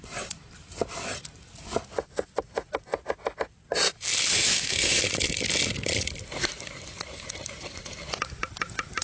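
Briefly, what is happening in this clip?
Hand food-preparation sounds on wood: a run of quick, even clicks.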